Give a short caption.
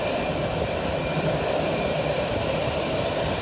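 Aircraft engine running steadily on the airfield.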